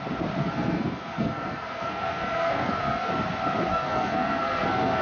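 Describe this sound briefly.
Wind buffeting the microphone in uneven gusts.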